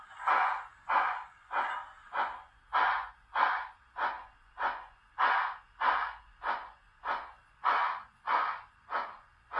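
Sound-equipped model steam locomotive chuffing as it moves slowly, with an even, hissing chuff a little under twice a second.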